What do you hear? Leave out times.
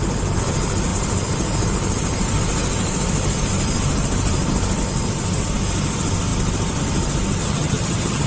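Helicopter running on the ground, its turbine engine and rotor making a steady high whine over a low rumble.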